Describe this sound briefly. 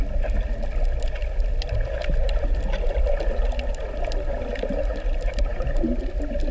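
Muffled underwater water noise picked up by a submerged camera, with a steady low rumble.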